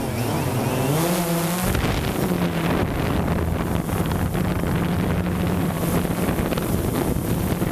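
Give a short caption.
Quadcopter drone's motors and propellers whining as it flies, heard from the drone's own camera, with wind rushing over the microphone.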